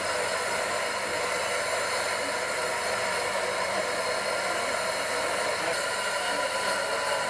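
Steam hissing steadily from the 1896 Dübs & Co locomotive Mount Lyell No. 1, a loud, even rush that does not change.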